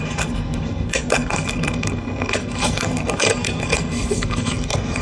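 Small cardboard knife box being handled and its end flap pried open by hand: a string of light, uneven clicks and taps of card and fingernails.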